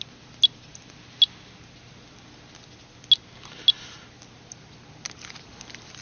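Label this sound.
Geiger counter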